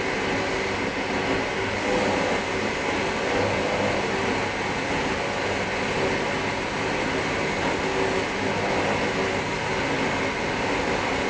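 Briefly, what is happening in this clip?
Air spray gun hissing steadily while spraying a coat of clear lacquer, with a few steady tones humming under the hiss.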